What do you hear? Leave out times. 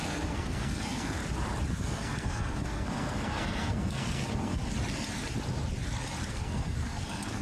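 Steady road traffic noise.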